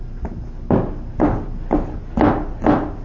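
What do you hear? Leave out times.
Chef's knife slicing through a raw potato onto a white cutting board.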